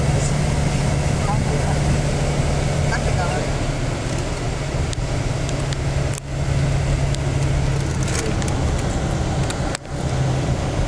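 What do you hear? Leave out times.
Tour coach's engine and road noise heard from inside the cabin: a steady low drone.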